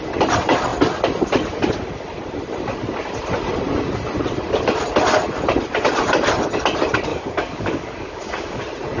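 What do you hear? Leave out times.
Passenger train running at speed, heard from on board: a steady rumble and rattle of the carriage with irregular clacks of the wheels over the rail joints.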